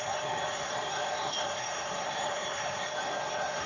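Stand mixer motor running on high with a steady whine, whipping meringue; it is switched off just before the end. A single sharp click comes about a second in.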